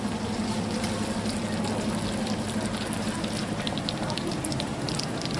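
Food simmering in slow cookers: faint scattered crackles and small pops over a steady low hum.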